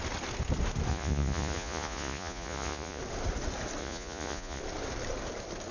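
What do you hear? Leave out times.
A loft full of domestic pigeons cooing together in a dense, continuous chorus.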